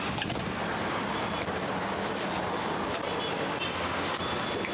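Steady rumble and hiss of roadside traffic, with a few light clinks of steel utensils on top.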